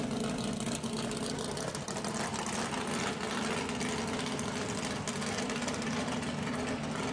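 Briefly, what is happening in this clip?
Loud drag-race car engines idling as the cars drive slowly past, one car after another.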